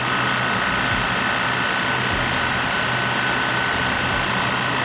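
Steady, even machine drone with a constant hum, no starts or stops.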